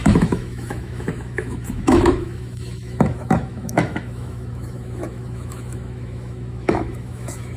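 Sharp plastic clicks and knocks as a Shark vacuum's dust cup is taken off and handled, about half a dozen over several seconds, the loudest ones near the start and close to the end.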